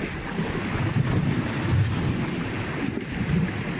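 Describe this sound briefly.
Sea waves washing against shoreline rocks, with wind buffeting the microphone in gusts.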